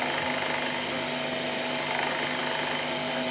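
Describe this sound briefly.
Small electric motor and worm-gear reducer driving a converted hand-cranked screw oil press, running at a steady pitch while it cold-presses walnut kernels.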